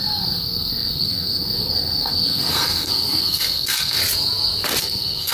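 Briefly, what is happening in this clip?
A steady high-pitched insect trill, cricket-like, under quiet room tone.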